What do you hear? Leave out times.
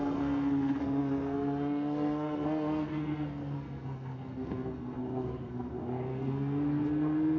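Engine of a VW-based Manx-style dune buggy being driven hard through an autocross course, its pitch climbing under acceleration and dropping off again for the turns, several times over.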